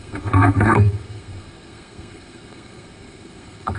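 A brief flurry of knocks and rattles on the plastic kayak, lasting about half a second, with a single faint click near the end, while a caught fish is handled aboard.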